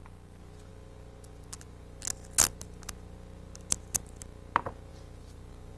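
Paper hoops and tape being handled: a few short, crisp snaps and crackles, bunched between about one and a half and four and a half seconds in, over a faint steady hum.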